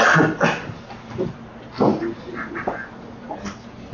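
A loud, sudden cough right at the start, followed at once by a shorter second one. A fainter cough comes about two seconds in, with quiet room noise between.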